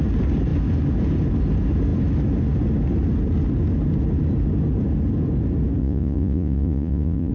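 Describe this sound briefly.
Airbus A320 jet engines at takeoff power, heard from inside the cabin as a loud, steady rumble during the takeoff roll.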